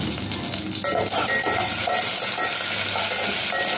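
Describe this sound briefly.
Tempering of mustard seeds, dal and dried red chillies sizzling and crackling in hot oil in an aluminium pot, with a metal spatula stirring and scraping the pot.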